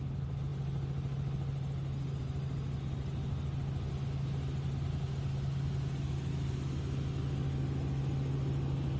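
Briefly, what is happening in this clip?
Robinson R44 Raven II helicopter in cruise, heard from inside the cabin: the steady drone of its Lycoming IO-540 six-cylinder engine and rotors, with a strong, unchanging low hum.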